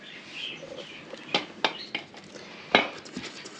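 A few sharp clinks and knocks from a plate and a metal pizza tray being handled while salami slices are laid on the dough, the loudest about two and a half seconds in.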